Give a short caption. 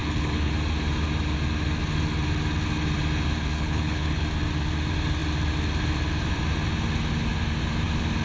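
Piper PA-18 Super Cub's piston engine and propeller droning steadily in flight, heard from inside the cockpit.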